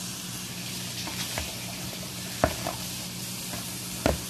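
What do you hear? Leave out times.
Hands kneading soft yeast dough in a plastic bowl.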